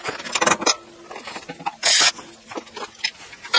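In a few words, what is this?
metal clatter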